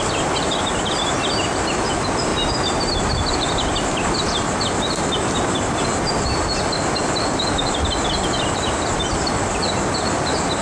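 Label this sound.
bird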